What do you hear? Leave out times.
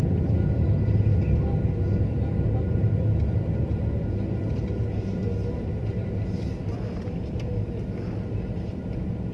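Car engine and road noise heard from inside the cabin while driving slowly.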